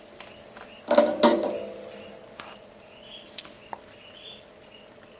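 Small hand tools being handled on a workbench during soldering: scattered light clicks and taps, with one louder metallic clatter about a second in that rings briefly.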